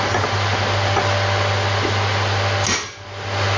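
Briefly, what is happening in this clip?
Hammer blows on a cold chisel splitting a steel bearing collar, already ground nearly through, off a Land Rover Series front half shaft.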